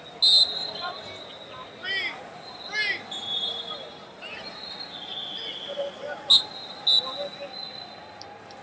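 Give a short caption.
Busy wrestling-arena sound.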